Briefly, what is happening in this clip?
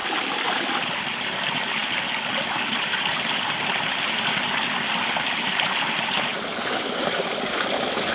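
Tap water running steadily and splashing into a basin as hands and vegetables are washed under it.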